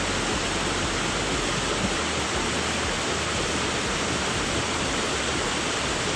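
Steady, even rush of a waterfall pouring into a plunge pool, with the stream running over rocks below it.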